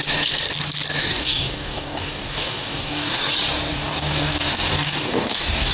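Dirt bike engines running faintly with a low steady hum that drops out and returns, mixed with scattered clicks and knocks.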